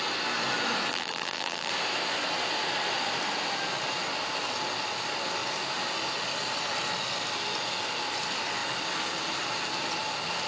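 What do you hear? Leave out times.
Steady running noise of a model train's small electric motor and its wheels rolling on the track.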